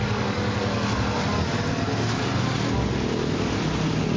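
Road traffic with motorcycle engines running steadily close by, a constant low engine hum.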